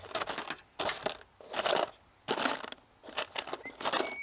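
A hand rummaging through a plastic tub full of loose steel bolts, the bolts clattering and scraping against one another in about six short bursts.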